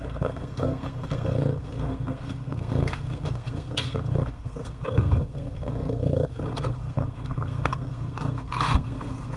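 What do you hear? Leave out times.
Cat purring steadily close to the microphone: a continuous low rumble, with scattered soft clicks and rustles over it.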